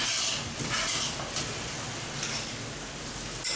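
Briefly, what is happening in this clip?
A spoon scraping and tapping against a small bowl as soft cheese is spooned out onto pasta: a series of short clicks and scrapes.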